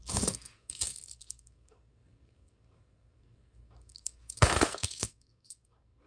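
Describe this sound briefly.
500-won coins clinking against one another as they are handled and sorted by hand.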